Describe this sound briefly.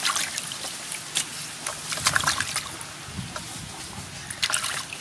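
Hands swishing and rubbing vegetables and mushrooms in water in a large aluminium basin: irregular splashing and sloshing.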